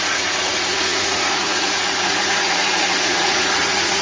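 A machine running steadily: an even, unbroken hiss over a low constant hum, with no change in speed or load.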